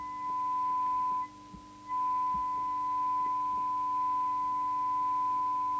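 Steady, pure test tone from the Midland 3001 CB radio's receiver, demodulating a modulated signal from a signal generator while the FM detector coil is peaked for maximum audio. A faint low hum runs beneath it. The tone drops out for about half a second near one and a half seconds in, then returns.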